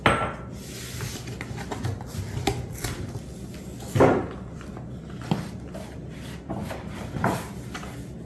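Cardboard shipping box and a stiff inner box being opened and handled: flaps and lid shifted and lifted, with rustling and several sharp knocks against the counter. A ceramic mug is set down on the stone counter right at the start, with a short clink.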